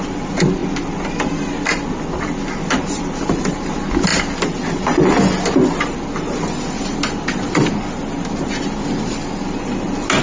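Plastic frame and fabric basket of a Mastela 6-in-1 bassinet being handled and fitted together: scattered clicks, knocks and rustles, with a cluster of the loudest knocks about four and a half seconds in and another sharp knock near the end.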